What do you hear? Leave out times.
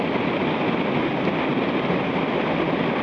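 Whitewater rapids rushing steadily: a loud, even wash of churning river water.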